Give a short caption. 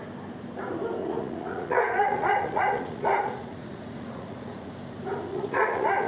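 Dogs barking in a shelter kennel block.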